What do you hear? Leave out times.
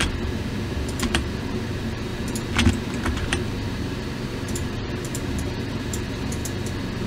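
Computer keyboard and mouse clicks, irregular and scattered.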